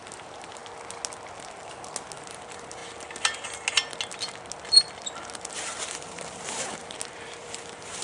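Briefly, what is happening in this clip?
Small twig campfire crackling and hissing, with irregular snaps and a couple of sharp pops.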